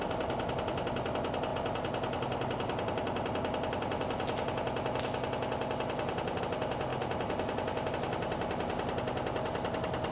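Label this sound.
hydraulic breaker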